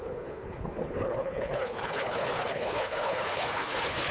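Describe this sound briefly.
Fighter jet flying past.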